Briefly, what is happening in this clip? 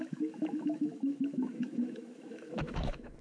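Water sloshing and bubbling around a swimmer's camera in its waterproof housing, muffled.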